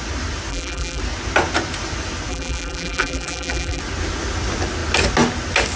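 Scattered small clicks and taps of a power cable's plug being handled and pushed into the power socket on the back of a Synology DS1522+ NAS, bunched near the end, with the loudest click a little over five seconds in as the plug goes home.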